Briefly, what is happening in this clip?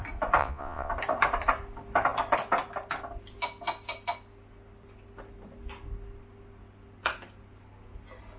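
Wooden chopsticks beating batter in a ceramic bowl.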